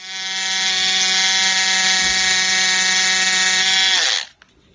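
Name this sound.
electric motor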